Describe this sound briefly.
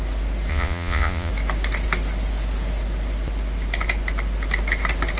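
Computer keyboard being typed on, keystrokes clicking in three short runs with pauses between, over a steady low hum and hiss from the recording.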